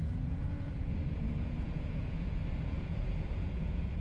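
Jeep Wrangler JL driving along a paved road, heard from inside the cab: a steady low rumble of engine and tyres, with the engine note wavering slightly.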